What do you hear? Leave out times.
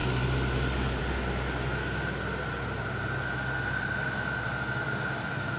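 Heavy truck engines labouring up a steep climb.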